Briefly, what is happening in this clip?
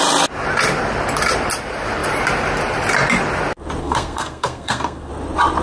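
Jigsaw motor running in several bursts, its pitch rising as it spins up and dropping as it winds down, with sharp clicks and knocks of the tool and sled being handled in between.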